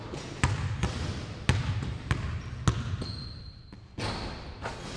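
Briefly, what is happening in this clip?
Several basketballs being dribbled on a hardwood gym floor, a quick, irregular run of sharp bounces, with short high sneaker squeaks now and then.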